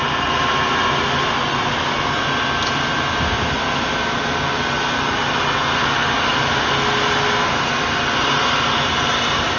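Weinig R931 profile grinder running with a steady motor hum, with a brief knock about three and a half seconds in.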